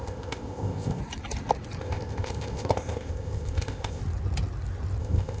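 Bicycle rolling over an uneven paved sidewalk: a steady low rumble from the tyres with scattered rattles and clicks as the bike and mounted camera shake, and a couple of brief squeaks.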